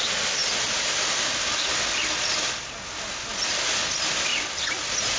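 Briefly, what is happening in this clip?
Male green peafowl displaying with its train raised.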